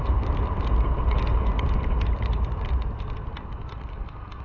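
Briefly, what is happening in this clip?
Motorcycle riding on a wet city street: a steady engine note and tyre noise on the wet road, over a low wind rumble on the microphone.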